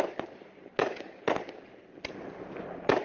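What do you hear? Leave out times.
A 30-shot, 500-gram consumer fireworks cake firing: a string of sharp bangs from shots lifting and breaking, unevenly spaced, about fifteen in all, with crackling stars sizzling between them.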